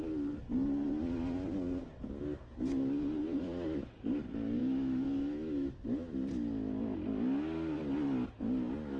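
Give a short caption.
2020 Husqvarna TX300i two-stroke dirt bike engine revving up and down as the throttle is worked on a trail, pitch rising and falling with short drops off the throttle between bursts.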